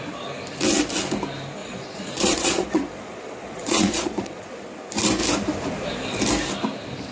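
Large kitchen knife chopping fresh coriander on a cutting board: sharp knocks of the blade striking the board, about seven of them at an even, unhurried pace, some followed by a couple of lighter taps.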